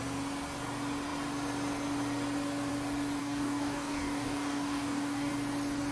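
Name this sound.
vacuum cleaner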